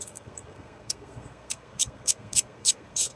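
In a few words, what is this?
file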